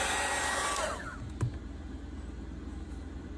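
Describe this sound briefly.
Handheld hot-air heat gun blowing, softening the adhesive under a phone's back glass.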